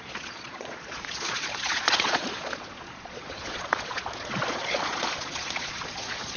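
Dogs splashing as they swim and wade through a shallow river, water sloshing around their legs, loudest about one and a half seconds in.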